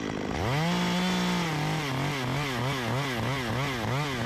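Top-handle chainsaw revving up to full speed about half a second in and cutting through a branch on the back cut. From about two seconds in, its pitch dips and recovers about three times a second as the chain works through the wood.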